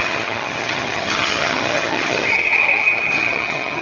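Hockey referee's whistle blown once, a single steady high note starting about halfway through and held for nearly two seconds, over the murmur of voices in the rink.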